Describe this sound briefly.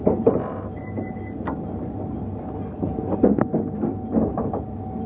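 JR Hokkaido 711 series electric train running, heard from inside the front cab: a steady running rumble and hum, broken by irregular clusters of sharp clacks as the wheels cross points and rail joints.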